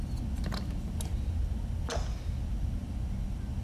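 Small tool-handling sounds at a soldering bench: a few faint clicks and one sharp tick about two seconds in, over a low steady hum.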